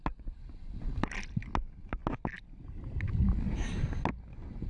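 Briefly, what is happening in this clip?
Underwater sound picked up by a submerged camera: swells of gurgling, bubbling water noise.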